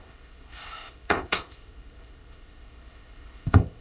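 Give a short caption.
Cold-process soap loaf being cut and handled on a wooden board.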